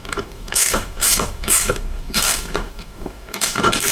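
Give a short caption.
Short bursts of metallic clinking and rattling, about nine of them, as a seatbelt buckle and its bracket hardware are handled and fitted to a seat rail.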